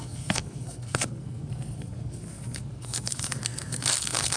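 Hockey trading cards being handled: two sharp clicks in the first second and a half, then from about three seconds in a dense crinkling and crackling of packaging.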